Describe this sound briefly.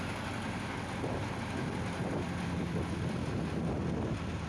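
Tractor engine idling steadily.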